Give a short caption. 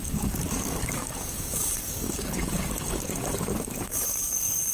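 Scuba diver breathing through a regulator.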